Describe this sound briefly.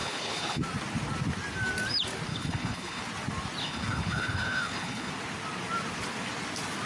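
Small birds chirping on and off, short calls that bend up and down in pitch.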